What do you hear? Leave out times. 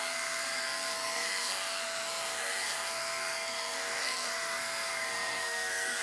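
Cordless pet clipper, a Wahl Bravura, running at a steady even buzz as it is worked through a Maltese's body coat.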